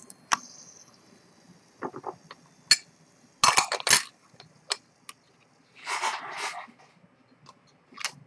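Scattered small metallic clicks and taps from handling a watch movement and watchmaker's tools on the bench, with a quick run of clicks about three and a half seconds in and a short breathy noise about six and a half seconds in.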